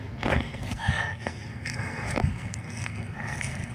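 Sharp knocks and faint rustling from a person walking with a handheld phone: a loud knock about half a second in and a second, quieter one about two seconds later.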